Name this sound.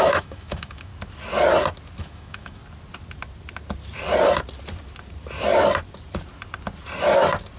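scoring stylus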